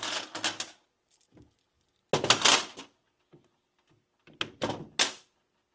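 Small metal hardware and tools handled on a steel workbench: three bursts of clattering and rattling, like sockets and bolts being picked out.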